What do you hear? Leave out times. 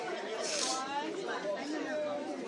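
Several people talking at once in the background, their words indistinct.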